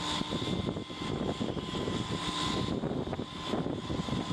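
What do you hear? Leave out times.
Heavy-duty rotator tow truck's diesel engine running steadily during a recovery lift.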